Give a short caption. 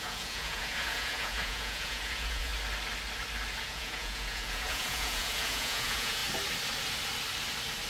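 Tilapia frying in hot oil in a frying pan.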